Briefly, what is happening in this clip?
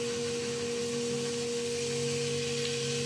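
Stationary belt sander running at a steady speed: an even motor hum with a constant hiss.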